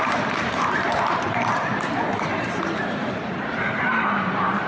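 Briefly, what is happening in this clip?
Crowd chatter in a dog show hall.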